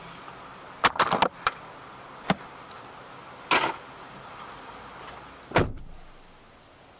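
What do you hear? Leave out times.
Gear being handled inside a car, with a series of clicks and knocks.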